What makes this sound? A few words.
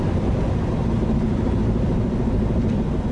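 car engine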